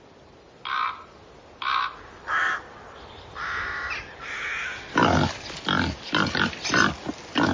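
Wild boar grunting: a quick run of short, low grunts, about two or three a second, through the second half. It is preceded by a few short, higher-pitched calls.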